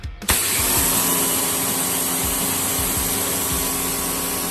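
Harbor Freight electric pressure washer spraying through its 40-degree fan nozzle. The pump motor hums steadily under the hiss of the wide spray hitting wet concrete. It starts suddenly about half a second in and cuts off right at the end.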